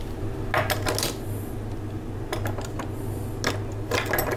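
Plastic fountain pens clicking and clattering against each other and the wooden tabletop as they are pushed and rearranged by hand, in a few short clusters of clicks.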